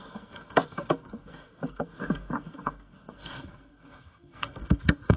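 Irregular rustling, clicks and knocks of handling close to the microphone, with a cluster of sharp knocks near the end.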